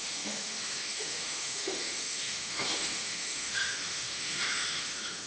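Steady background hiss with a few faint clicks and taps, the clearest about two and a half seconds in, from small hand tools being handled on a wooden frame.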